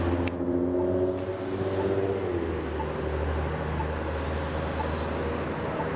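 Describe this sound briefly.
Heavy emergency vehicle engine running with road traffic noise.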